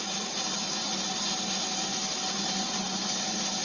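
Standing 2-6-4 Class 4 tank steam locomotive hissing steadily as steam escapes, with a constant low hum underneath.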